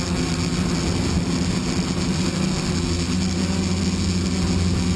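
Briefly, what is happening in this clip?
RC ring-wing model airplane's engine running steadily, heard close up from a camera mounted on the plane.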